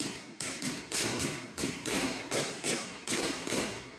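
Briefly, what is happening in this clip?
Consumer fireworks cake firing.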